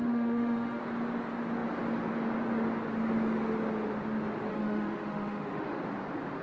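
Pressure washer running steadily: a droning hum under a broad, even hiss of spray.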